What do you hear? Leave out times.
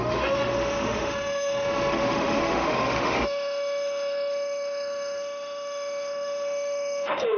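Toy remote-control excavator's small electric motors and plastic gears whirring steadily, stopping and restarting several times.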